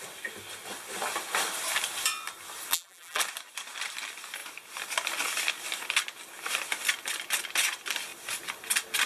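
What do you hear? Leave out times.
White wrapping paper rustling and crinkling under the hands while a knife cuts raw bacon strips on it.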